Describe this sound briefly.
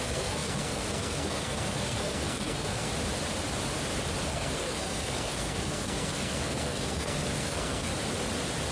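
Stream water rushing down a rocky cascade and over a small weir into a pool: a steady, even rush of white water.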